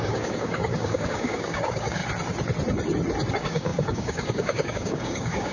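Firefighting helicopter hovering close by, its two-bladed main rotor beating in a rapid, even pulse over the turbine's steady running.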